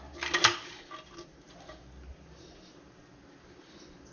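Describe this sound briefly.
Hand-held can opener working around the rim of a rusty old motor-oil can.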